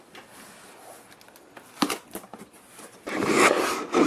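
Cardboard box being opened by hand: a sharp click about two seconds in, then rustling and crinkling of the box flaps and the plastic bags packed inside, louder over the last second.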